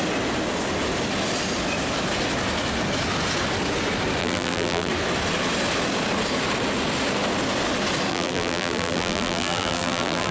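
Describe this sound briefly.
Double-stack intermodal freight train's well cars rolling past close by: a steady, loud rumble and rattle of steel wheels on the rails.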